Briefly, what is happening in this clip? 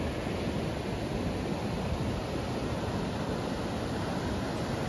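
Ocean surf breaking on a beach, with heavy wind rumble on the microphone.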